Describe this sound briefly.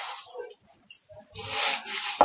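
Hands kneading crumbly, oil-rich flour dough in a plastic bowl: three spells of rubbing and crumbling noise.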